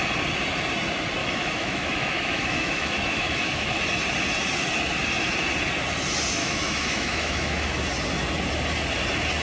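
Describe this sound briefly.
Jet engines of a Boeing 767-300ER running at low power.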